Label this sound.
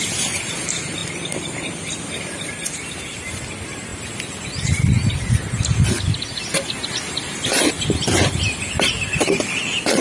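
coconut scraping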